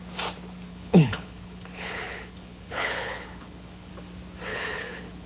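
A puppeteer's voice making short breathy sighs and snuffles as a puppet settles down to sleep, about five breaths a second or so apart, with one sharp sound falling in pitch about a second in.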